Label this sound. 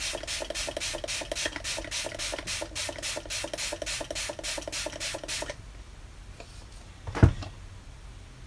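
rubbing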